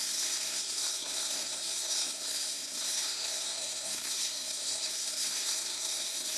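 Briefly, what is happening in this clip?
Flux-core MIG welding arc from a Bestarc multiprocess welder at a low setting.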